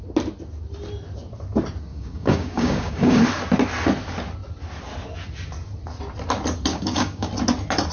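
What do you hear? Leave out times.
Hard plastic power-tool carry cases being handled on cardboard: irregular knocks, scrapes and rustles.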